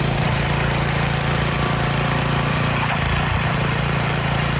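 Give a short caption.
Trench digger's engine running steadily: an even mechanical hum with a rough, rasping noise over it and a couple of faint sharp clicks.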